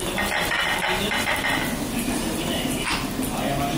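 Russian Toy puppy eating wet food off a plate on a tile floor: a quick run of clinks and scrapes of the plate in the first two seconds, and one more about three seconds in.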